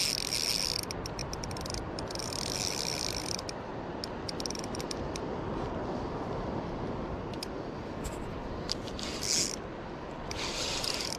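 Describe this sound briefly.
Spinning reel being cranked to retrieve line, a ratcheting whirr in five spells separated by short pauses.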